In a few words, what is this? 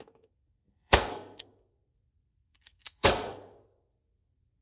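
pistol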